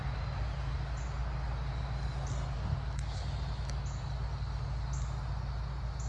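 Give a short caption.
Outdoor ambience: a steady low hum.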